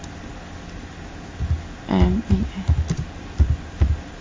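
Typing on a computer keyboard: a run of irregular, dull keystrokes, several a second, starting about one and a half seconds in.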